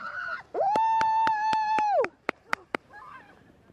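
A bather running out of icy sea water gives a brief squeal, then a loud scream held on one pitch for about a second and a half. A quick series of sharp clicks, about four a second, runs over the scream and goes on briefly after it.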